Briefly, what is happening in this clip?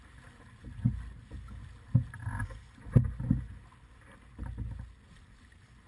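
Wind buffeting the microphone and water rushing past the hull of a sailing yacht heeled over and under way, a gusty low rumble, with scattered sharp knocks and clicks.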